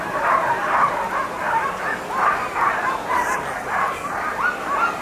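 A team of harnessed sled dogs barking and yipping together: many short, overlapping yelps, the excited clamour of dogs eager to run at the start line.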